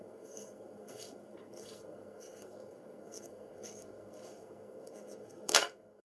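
Kitchen knife cutting and scoring mango flesh on a wooden cutting board: soft, short scraping strokes of the blade about every half second. Near the end there is a single sharp knock on the board.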